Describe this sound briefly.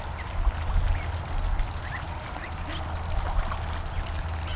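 A flock of Pekin, Rouen and Muscovy ducklings calling, many short overlapping calls, over a steady low rumble.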